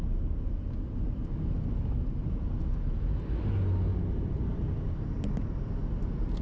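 A car driving: a steady low rumble of engine and road noise, with a brief click about five and a half seconds in.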